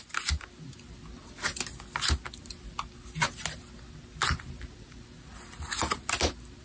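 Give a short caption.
Tarot cards being handled: scattered light clicks and taps at irregular intervals.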